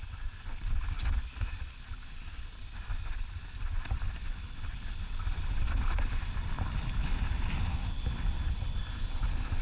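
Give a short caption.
Wind buffeting the action camera's microphone over the rumble and rattle of mountain-bike tyres rolling down a rocky singletrack, with a few sharper knocks from the bike over rocks.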